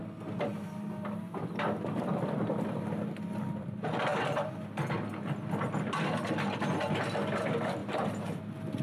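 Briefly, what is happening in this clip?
Hydraulic rock breaker on a Caterpillar 320D excavator hammering rapidly into boulders, in long runs broken by short pauses, over the steady run of the excavator's diesel engine.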